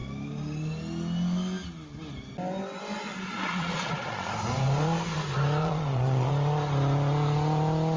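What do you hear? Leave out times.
Rally cars' engines revving hard as they accelerate away one after another, the pitch climbing and dropping with each gear change.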